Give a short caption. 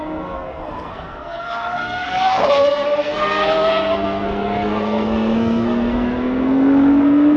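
Track supercars at speed, engines revving high through the gears.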